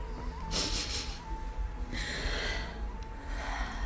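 A woman crying: three sniffling, gasping breaths, each about a second and a half apart, over a steady high background tone.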